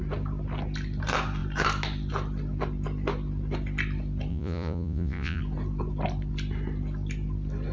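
Close-miked eating sounds of rice and chicken curry eaten by hand: irregular wet smacks and chewing clicks, loudest about one to one and a half seconds in, over a steady low hum.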